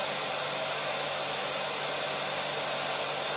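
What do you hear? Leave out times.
Uten 959D hot air rework station's handpiece fan blowing a steady hiss of air in its cool-down cycle, the heater off and the nozzle temperature falling.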